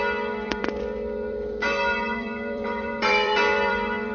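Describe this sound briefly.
Two swinging church bells, tuned A3 and B3, ringing a festive peal.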